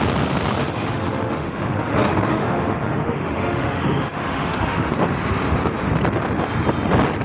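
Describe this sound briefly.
Road and traffic noise heard from a moving vehicle on a city street, mixed with wind rushing on the microphone.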